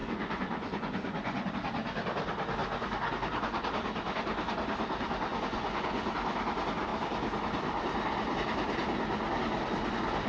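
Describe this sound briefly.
Steam-hauled train approaching, its sound growing steadily louder throughout.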